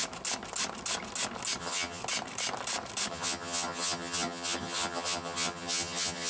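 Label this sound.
scrubbing brush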